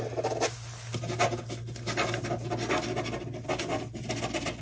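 Continuous scratchy rustling right up against the microphone, made of many small rapid scrapes, over a steady low hum.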